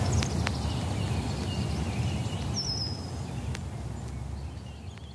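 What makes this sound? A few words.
birds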